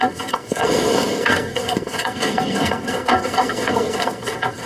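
Screwdriver turning a screw into a Riello oil burner's metal housing: a run of irregular small metallic clicks and scrapes, the sharpest about one and a half seconds in and again after three seconds.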